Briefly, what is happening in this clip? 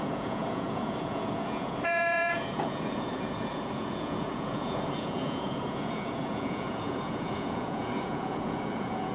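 Steady running noise inside an electric train's cab as it rolls along the track.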